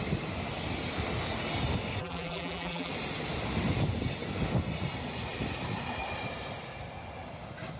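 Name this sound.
freight train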